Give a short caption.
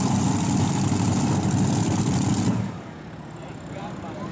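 Modified pulling tractor with several supercharged V8 engines revving up and climbing in pitch as it launches.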